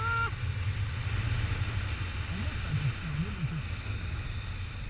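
Wind buffeting the camera microphone in flight under a paraglider: a steady low rumble. A short flat tone sounds right at the start.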